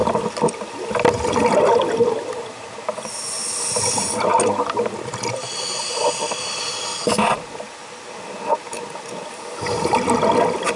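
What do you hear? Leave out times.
Scuba regulator exhalations heard underwater through a camera housing.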